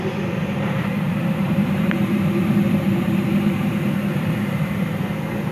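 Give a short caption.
Donut dough deep-frying in a pan of hot oil: a steady sizzle over a low, even rush.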